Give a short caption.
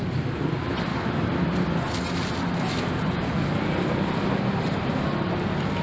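Steady street ambience dominated by the continuous rumble of passing road traffic.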